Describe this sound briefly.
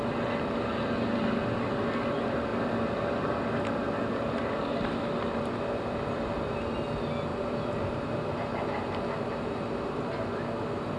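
Outdoor street noise with a motor vehicle's engine running nearby.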